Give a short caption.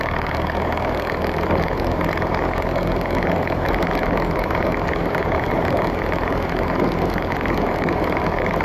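A vehicle driving slowly over a rough dirt track, heard from inside the cab: a steady rumble of tyres and running gear with many small rattles and knocks throughout.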